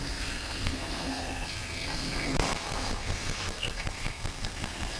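Waterhole ambience with birds chirping. From about halfway, a rapid run of sharp clicks or knocks comes in, roughly five a second, over a low rumble.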